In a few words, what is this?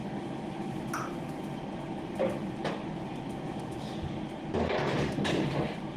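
dishes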